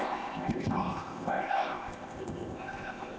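A football kicked hard on an artificial-turf pitch: two sharp thuds close together about half a second in, amid players' shouts.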